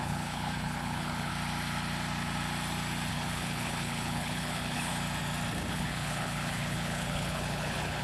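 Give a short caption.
Carlton SP4012 stump grinder's Kohler 27-horsepower Command Pro V-twin gas engine running steadily as the machine is driven and steered.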